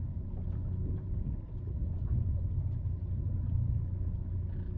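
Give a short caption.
A steady low rumble that swells and eases in strength, with a faint thin steady tone above it.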